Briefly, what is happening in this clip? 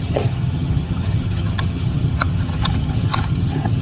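Flip-flop footsteps on a wooden floor: a string of light, irregular slaps and taps, over a steady low hum.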